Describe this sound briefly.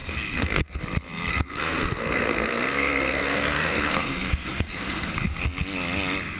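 Motocross bike engine heard from the rider's helmet, revving up and falling back again and again as the rider accelerates, shifts and rolls off around the track.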